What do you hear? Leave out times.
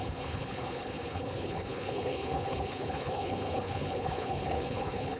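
Compact John Deere tractor's engine running steadily while a loader-mounted Limbsaw hydraulic chainsaw, driven by the tractor's hydraulics, saws through a large tree limb. A steady pitched hum over a low rumble, with no change in pitch.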